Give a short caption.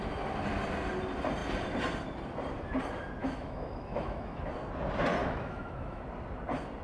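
Container wagons of a freight train passing at speed, a steady rumble with regular, rapid wheel clacks over the rail joints.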